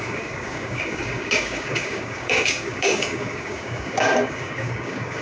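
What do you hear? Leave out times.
Cake-decorating tools being handled and set down on a kitchen counter: a few sharp clicks and knocks.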